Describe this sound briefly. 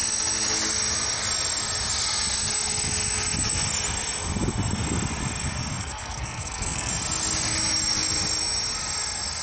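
CopterX 450 PRO electric RC helicopter in flight: the high whine of its brushless motor and the rush of its spinning rotor blades. The sound swells and fades several times as the helicopter flies nearer and farther away.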